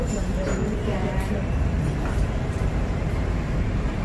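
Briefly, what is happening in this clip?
Eyebrow threading: a twisted cotton thread rolled across the brow, giving faint, irregular snaps as hairs are plucked. Under it runs a steady low rumble, with faint voices in the background.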